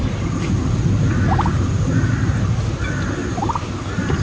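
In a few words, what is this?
turkey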